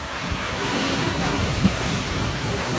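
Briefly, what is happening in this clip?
Rough-sea waves crashing and surging through rock-armour boulders.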